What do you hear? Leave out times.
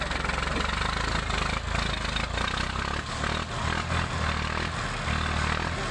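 Massey Ferguson 240 tractor's three-cylinder diesel engine running continuously.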